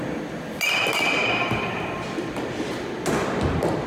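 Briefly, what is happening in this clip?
Baseballs being struck by metal bats in batting cages.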